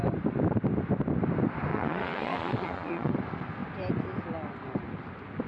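Road noise from a car driving with its window open, with wind buffeting the microphone. A swell of louder rushing noise comes about halfway through.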